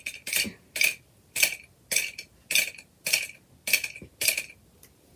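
Hard plastic Lego Technic digger parts clicking as the boom and bucket arm are moved, about two crisp clicks a second, nine in all, stopping near the end.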